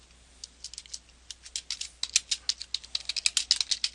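Typing on a computer keyboard: a few scattered keystrokes at first, then a quicker run of key clicks over the last two seconds or so.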